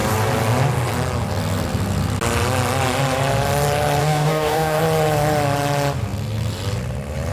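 Several demolition derby cars' engines running and revving together, their pitches wavering up and down. The loudest revving drops away about six seconds in.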